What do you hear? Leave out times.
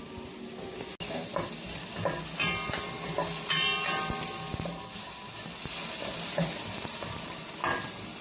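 Chopped onion sautéing in hot oil in an aluminium wok, sizzling, with a wooden spatula stirring and knocking against the pan.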